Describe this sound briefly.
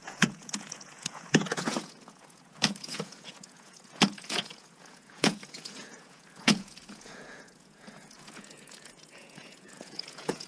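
Ice tool picks and crampon front points striking into wet waterfall ice: a series of sharp chops and cracks, about a dozen, irregularly spaced and some in quick pairs.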